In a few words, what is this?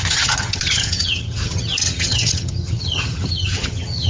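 spray can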